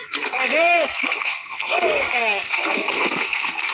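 Water splashing as fish thrash inside a drag net being gathered in shallow pond water, with men's voices calling out over it.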